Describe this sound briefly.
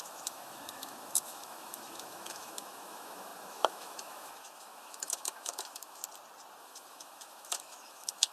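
Irregular sharp taps and clicks, some in quick runs, from a great tit pecking and hopping on a wooden-branch bird feeder, over a faint steady hiss.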